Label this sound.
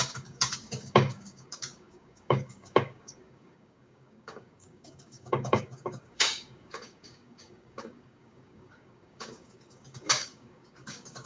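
handling noise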